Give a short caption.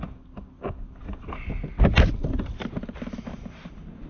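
Knocks, thumps and scuffs from handling gear in a kayak, irregular.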